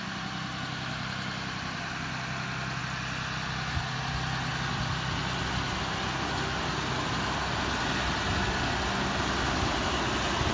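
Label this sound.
diesel engine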